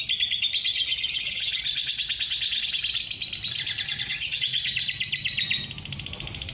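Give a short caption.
Fischer's lovebird singing a long 'ngekek' chatter: a very fast, high, rattling run of notes, nearly unbroken.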